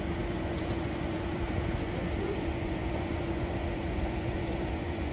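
A steady machine hum: one constant drone over low rumbling noise, unchanging throughout.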